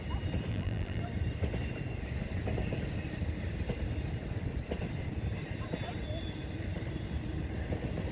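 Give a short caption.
Florida East Coast Railway freight train.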